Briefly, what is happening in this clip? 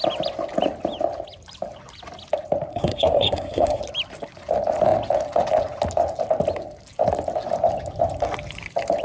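Welsh Harlequin ducklings in a tub of water.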